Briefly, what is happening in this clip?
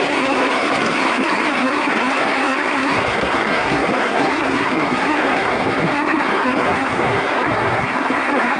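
Shallow mountain stream flowing over stones, a steady rush of water.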